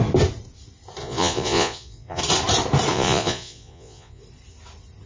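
A metal fork clinking and scraping against a ceramic bowl while stirring thick yema custard sauce, in three short runs of quick clinks.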